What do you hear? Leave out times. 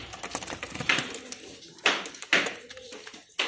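Budgerigars pecking and husking seed in a plastic feeding tray: about seven short, sharp taps at irregular intervals.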